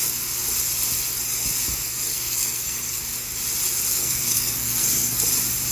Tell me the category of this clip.
Sound effects > Natural elements and explosions